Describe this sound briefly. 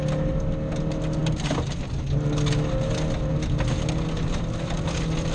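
Volvo rally car's engine heard from inside the cabin, driven hard along a gravel stage, its note dropping and climbing several times as the driver lifts and changes gear. Many short sharp cracks and ticks of gravel against the car run through it.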